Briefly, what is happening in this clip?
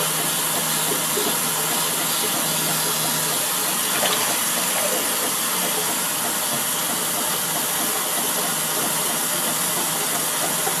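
Hot water tap running steadily into a sink, with a low steady hum from the ProGlide Styler razor's vibration motor as it shaves.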